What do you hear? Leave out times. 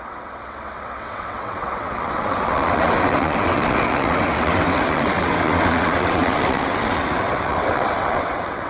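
Italo EVO high-speed train passing at speed.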